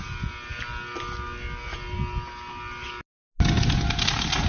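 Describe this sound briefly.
Electric train of the Choshi Electric Railway standing at the platform, its on-board equipment giving a steady buzzing hum with several held tones.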